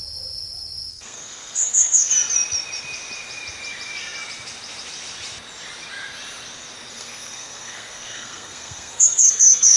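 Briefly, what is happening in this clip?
Pin-tailed manakin singing.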